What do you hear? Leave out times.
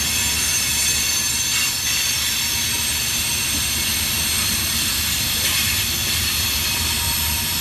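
Loaded coal hopper cars rolling past on a curve: a steady rumble of steel wheels on rail, with a continuous high-pitched squeal from the wheels on the curving track.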